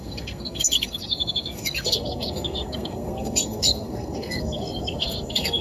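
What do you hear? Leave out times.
Small songbirds chirping busily, with many short, quick calls overlapping throughout.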